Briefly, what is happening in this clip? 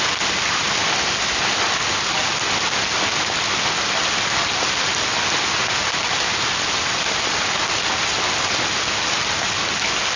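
Steady rain: an even hiss with a few scattered sharp ticks.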